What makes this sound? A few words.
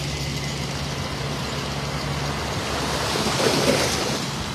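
tractor engine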